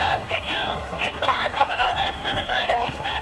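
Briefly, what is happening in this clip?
Indistinct talking from people at the scene, no words clear, with scattered clicks and knocks.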